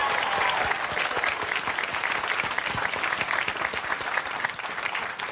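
Studio audience applauding, dense clapping that eases off a little near the end.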